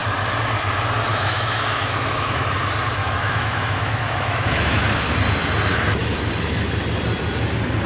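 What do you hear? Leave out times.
Diesel freight locomotives running past at close range: a steady engine drone with wheel and rail noise.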